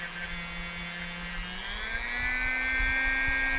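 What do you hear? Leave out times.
Dremel rotary tool fitted with a brass wire brush wheel.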